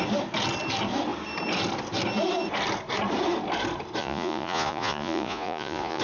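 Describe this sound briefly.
Lucky Engineering automatic sushi rice-forming machine running, a steady mechanical clatter of rapid ticks and knocks as it shapes nigiri rice portions.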